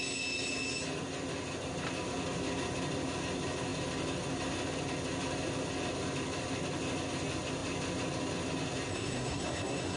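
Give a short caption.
A woodshop power tool running steadily, a constant whir with a steady hum.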